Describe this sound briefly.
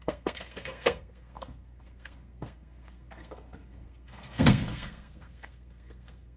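Handling noises from moving a cake on a plastic cake turntable onto a granite counter.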